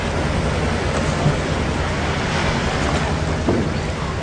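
Choppy sea water sloshing and splashing around a diver at the surface beside a boat's ladder, with wind on the microphone and a steady low hum underneath.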